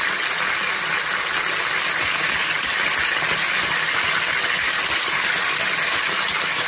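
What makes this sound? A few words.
frying food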